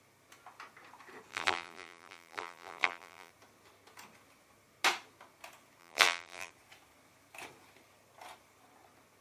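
Hard plastic parts of a small circulator fan clicking and knocking as it is put back together by hand: the fan blade fitted and the housing reassembled and handled. The taps are irregular, with the loudest knocks about one and a half and five and a half seconds in.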